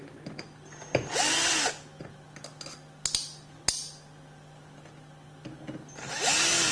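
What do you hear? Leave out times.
Cordless drill-driver backing out the small cap screws of an aluminium magnetic table's housing in four short whirring bursts, each rising and falling in pitch, the last two back to back. Metallic clicks and knocks of the screws and tool come in between.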